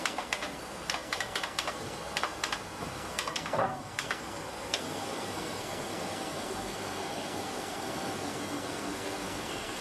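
Factory machinery noise: a steady hiss with a run of sharp clicks and knocks over the first half, after which only the steady hiss continues.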